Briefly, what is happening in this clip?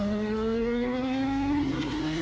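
Inline-four sport motorcycle engine pulling hard through the gears.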